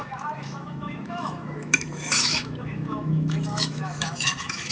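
Metal forks clinking and scraping against plates as food is picked up, in scattered short clicks and a few brief scrapes.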